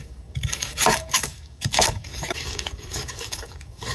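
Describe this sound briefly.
Gloved hands handling a raw whole chicken on a plastic cutting board.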